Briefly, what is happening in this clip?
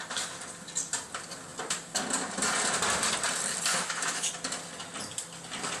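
Excavator demolishing a brick building: its engine hums steadily under irregular crunching and clattering of breaking masonry, timber and rubble.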